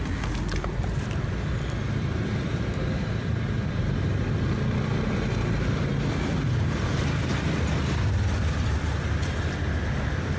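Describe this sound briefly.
Street traffic noise: a steady low rumble of vehicles.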